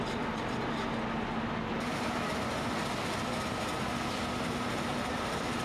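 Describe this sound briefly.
1902 American LaFrance steam fire engine running and pumping: a loud, steady noise of steam and machinery with a low, constant hum.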